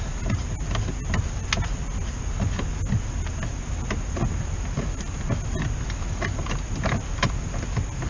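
Irregular light clicks and taps of small metal Allen wrenches being tried against a screw in the dashboard trim, searching for one that fits, over a steady low rumble.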